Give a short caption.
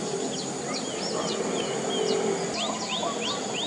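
Tropical insects and birds: a steady high insect drone.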